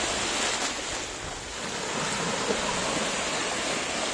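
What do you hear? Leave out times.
Shallow seawater splashing and small waves washing in.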